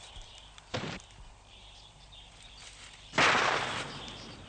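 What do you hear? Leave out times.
Gunfire.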